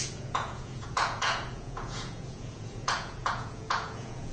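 Chalk tapping and scraping on a chalkboard while writing: about eight short, sharp strokes at uneven intervals.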